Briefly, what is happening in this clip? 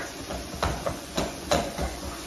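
A spatula knocks and scrapes irregularly against a frying pan as food is stirred on the stove.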